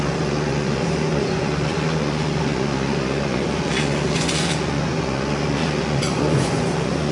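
A steady low hum with a few faint, short clinks of cutlery on a plate, about halfway through and again near the end.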